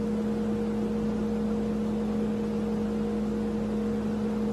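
Steady electrical hum made of two unchanging low tones over faint room noise.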